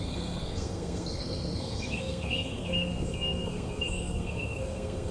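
Small birds chirping, with a quick trill about a second in and a run of short repeated chirps through the middle, over a steady low background hum.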